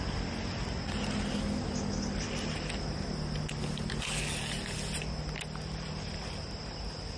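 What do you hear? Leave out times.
A steady high-pitched insect drone over a continuous low rumble.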